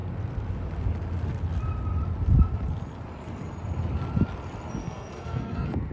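Inline skate wheels rolling over cracked asphalt: a steady low rumble with a few knocks, the loudest about two and a half seconds in, and wind on the microphone.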